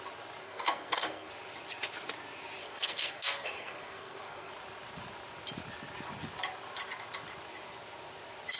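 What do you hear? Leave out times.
Small metal hardware (wing nuts, lock washers and a handle) clinking and tapping against a steel smoker firebox lid as the handle is fitted and fastened by hand, in scattered sharp clicks with quiet gaps between.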